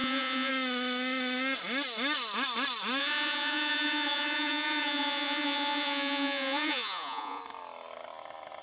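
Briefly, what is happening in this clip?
Large two-stroke chainsaw with a long bar cutting into the trunk of a huge conifer.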